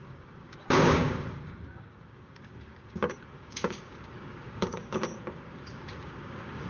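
A single loud gunshot about a second in, with a long echo in the enclosed range. Then a run of short metallic clinks as spent .44 Magnum cases are pushed from the revolver's cylinder with the ejector rod and drop onto the bench.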